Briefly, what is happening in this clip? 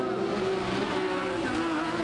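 Several autocross race cars racing together, their engines revving up and down with pitches rising and falling over one another.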